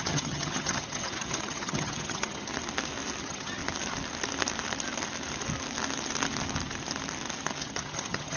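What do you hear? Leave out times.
Heavy rain falling steadily: a continuous dense hiss of drops.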